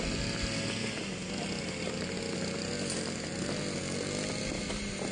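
A drill squad marching in step, boots striking a concrete court, over a steady mechanical drone.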